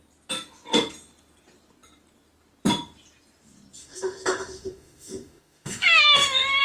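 A few sharp clinks, then a domestic tabby cat lets out one long, loud meow about five and a half seconds in, its pitch wavering slightly.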